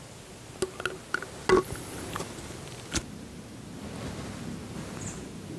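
A few sharp clicks and light knocks close by, the loudest just under one and a half seconds in, with faint rustling between them.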